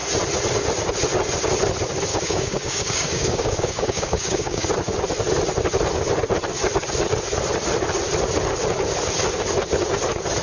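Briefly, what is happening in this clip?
Wind buffeting the microphone aboard a small motorboat running at speed over open water, with the rush of water along the hull beneath it. The roar is steady and unbroken.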